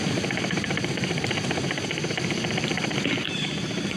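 Outdoor forest background: a steady high-pitched hum with many small, rapid ticks and clicks over it, and one sharper click a little past three seconds in.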